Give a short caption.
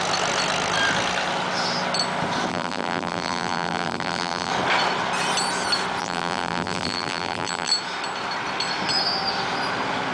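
Vintage Bay City cable crane working a clamshell bucket: its engine runs steadily under load, with clanks and intermittent high-pitched squeals from the machinery as the bucket is hoisted and swung.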